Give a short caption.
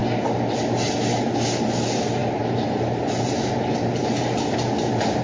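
Commercial kitchen extractor hood fan running with a steady low hum and rumble.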